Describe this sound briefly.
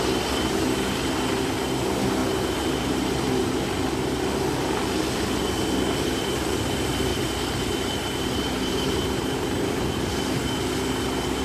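Helicopter at close range, its rotor and turbine engines running steadily, with a thin high whine held over the rotor noise.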